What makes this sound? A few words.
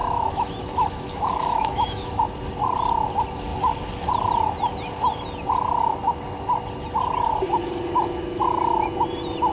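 frog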